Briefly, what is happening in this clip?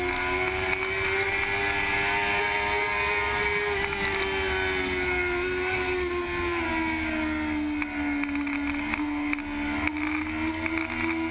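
Sport bike engine running hard at high revs, heard from on board with wind rumbling over the microphone.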